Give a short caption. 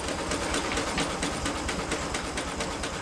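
Belt-driven circular sawmill running: the driving engine keeps up a steady, rapid rhythmic beat through the flat belt.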